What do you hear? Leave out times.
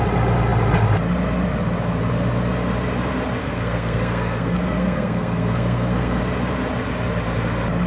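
JCB backhoe loader's diesel engine running steadily under load as the machine moves along a dirt track, its front bucket pushing soil.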